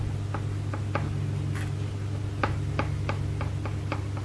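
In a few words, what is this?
clicks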